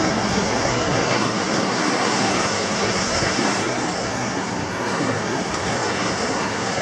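Ocean surf: small waves washing in over shallow water against a rocky shore, a steady rushing noise.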